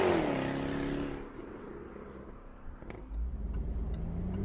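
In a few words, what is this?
car engine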